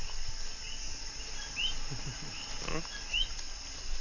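Coquí frogs calling, a short rising chirp about once a second, over a steady high-pitched insect chorus. A heavy low rumble from mic handling runs underneath, with a brief knock near the three-second mark.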